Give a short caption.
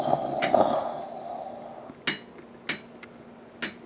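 Handling noise as the camera is carried and set about: a brief rubbing rustle.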